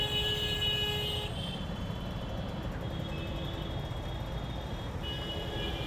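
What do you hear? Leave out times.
Vehicle horns honking again and again in stopped traffic.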